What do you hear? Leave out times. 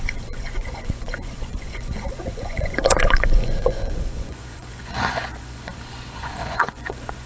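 Muffled stream water heard through a camera held underwater.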